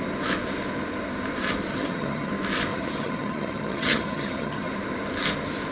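Small kitchen knife cutting through a peeled onion onto a wooden chopping board: five short, separate cuts about a second apart, over a steady low hum.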